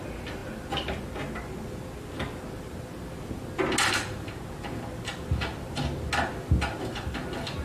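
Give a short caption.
Light, irregular clicks and ticks of the side-panel screw being turned into the back of a desktop computer tower case.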